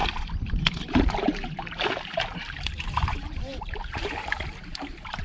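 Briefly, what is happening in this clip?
A hooked baam (spiny eel) thrashing at the water's surface, splashing repeatedly as it is drawn to the rock and netted.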